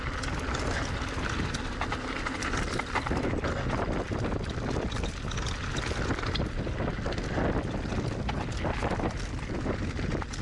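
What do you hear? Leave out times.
Wind noise on the microphone over the rattle and crunch of an electric mountain bike riding a loose stony path, with many small knocks and clatters throughout.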